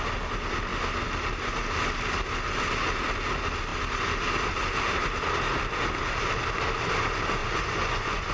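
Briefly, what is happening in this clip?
Wind rushing over the microphone at road speed, with the steady drone of a Triumph Speed Triple's three-cylinder engine cruising underneath.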